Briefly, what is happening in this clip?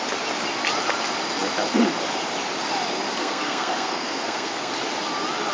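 Steady outdoor background noise.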